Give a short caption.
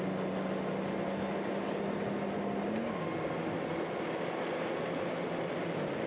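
Motorcycle engine running at road speed under heavy wind and road noise. The engine note drifts and steps to a new pitch a few times with gear and throttle changes.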